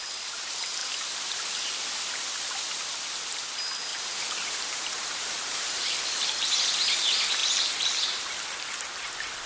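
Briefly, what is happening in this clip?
Steady rushing and splashing of a small forest stream over a cascade.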